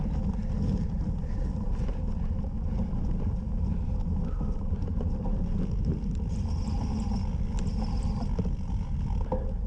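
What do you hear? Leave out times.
Steady low rumble of wind buffeting and ground vibration on a cyclocross rider's action camera as the bike rolls over bumpy grass and mud, with a few faint clicks and rattles.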